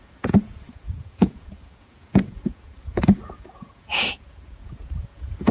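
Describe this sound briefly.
A Dalmatian puppy moving about on wooden decking, giving a few sharp, irregular knocks on the boards.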